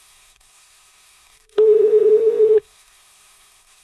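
Telephone ringback tone: one steady beep about a second long, the line ringing at the called end while the call waits to be answered.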